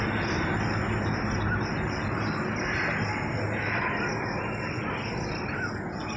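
A faint, steady chorus of insects trilling high and pulsing gently, over a soft background hiss.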